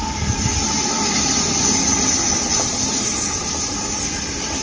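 Sydney Trains double-deck electric suburban train passing close by: a steady rushing hiss of wheels on rail, with a faint whine near the start.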